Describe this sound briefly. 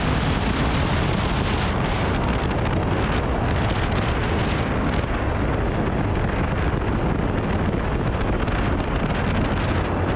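Large adventure motorcycle riding at steady speed: wind rushing over the microphone, with the engine's low drone underneath.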